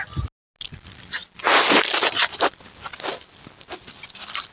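Mostly near silence, with a crunchy rustling noise lasting about a second, starting about one and a half seconds in, and a short bird caw near the start.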